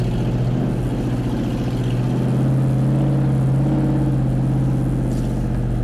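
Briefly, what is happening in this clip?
Off-road vehicle's engine running at low speed as it crawls along a rough trail.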